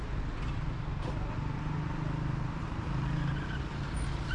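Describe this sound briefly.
Street traffic: a steady rumble of car engines and tyres.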